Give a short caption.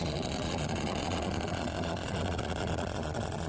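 Two drag-bike engines running at the starting line: a turbocharged Kawasaki KZ and a nitro-burning Harley-Davidson. The sound is loud and steady.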